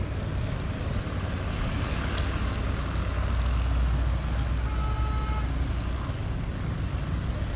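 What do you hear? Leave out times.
Steady low rumble of a vehicle driving along a street.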